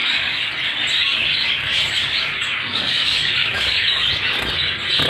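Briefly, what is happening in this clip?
A steady, dense chorus of many small cage birds chirping in an aviary.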